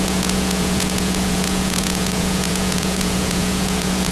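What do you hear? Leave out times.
Steady electrical hum with hiss and fine crackle, unchanging throughout. It is the noise of a silent film transfer with no soundtrack of its own.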